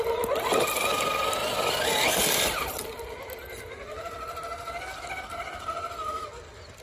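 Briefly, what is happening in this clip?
Vanquish VS4-10 Ultra RC rock crawler's electric motor and geared drivetrain whining steadily as it crawls.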